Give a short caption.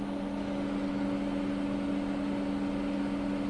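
A steady electrical machine hum from workbench equipment, holding two low tones.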